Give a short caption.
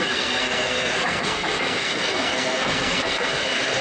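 Freight train approaching and passing.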